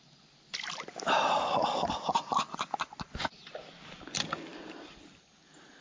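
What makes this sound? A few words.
water splash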